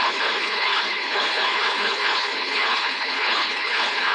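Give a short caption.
Countertop electric blender running steadily as it blends a liquid papaya-and-milk shake.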